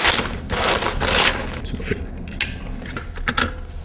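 Handling noise of a camcorder being set up by hand: rustling and fumbling, with two sharp clicks near the end.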